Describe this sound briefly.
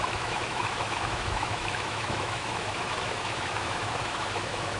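Steady rushing of a small stream running over rocks.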